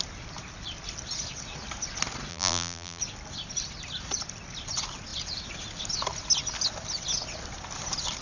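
Sparrows chirping in quick, repeated short calls, with a few sharp knocks, the loudest about two and a half seconds in, over a low steady rumble.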